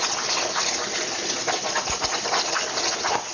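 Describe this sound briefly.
CNC plasma cutting torch cutting steel plate: a loud, steady hiss of the arc and air.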